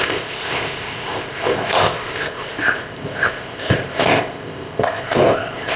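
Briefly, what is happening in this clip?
Bubble wrap and a flat cardboard sleeve being handled and unfolded by hand: soft rustling with several sharp crackles and snaps.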